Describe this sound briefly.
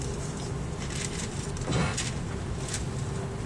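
Airbus A330 cabin noise while the airliner taxis.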